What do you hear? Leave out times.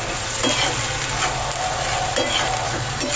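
Metal spatula stirring sliced bitter gourd and onions frying in oil in a metal kadhai: irregular scrapes and knocks against the pan over a steady sizzle.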